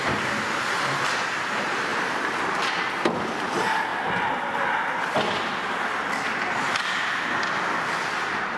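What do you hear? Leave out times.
Ice hockey play: skates scraping across the ice over a steady rink din, with several sharp knocks of sticks, puck and boards.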